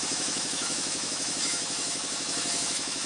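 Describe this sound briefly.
Sawmill band saw running steadily, its blade cutting through mahogany boards fed by hand.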